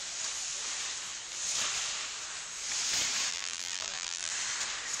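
Ice hockey skate blades scraping and carving the ice, a harsh hiss that swells twice as players stop and turn, with a sharp click near the start.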